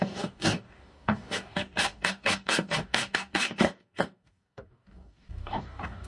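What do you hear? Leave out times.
Hand work in a wooden box: scattered small clicks and knocks, one sharp click.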